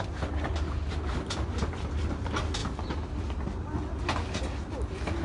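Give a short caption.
Outdoor background with a steady low rumble and scattered soft clicks and rustles, the sound of a handheld phone being moved about between shots.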